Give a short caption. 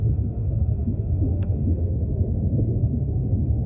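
Steady low underwater rumble.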